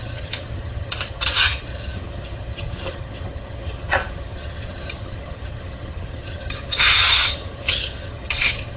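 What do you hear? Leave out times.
Steel washers and nuts clinking against a threaded steel rod as they are slid and turned onto it by hand: scattered light clicks.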